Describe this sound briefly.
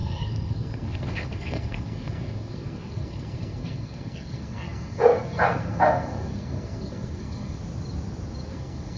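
A dog barking in short runs of a few barks.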